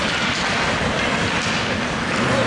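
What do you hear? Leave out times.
Ice hockey rink ambience: a steady hiss-like wash of skates on the ice, with spectators' voices mixed in.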